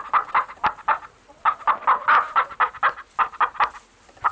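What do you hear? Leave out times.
Chickens clucking in rapid runs of short calls.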